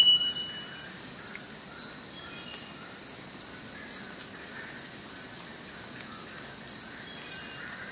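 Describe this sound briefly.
Male three-wattled bellbird calling.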